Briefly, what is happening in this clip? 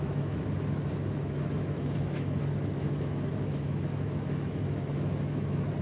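Indesit IDC8T3 8 kg condenser tumble dryer running mid-cycle: a steady low hum of motor and fans with the drum turning, and a few faint clicks and light knocks from inside.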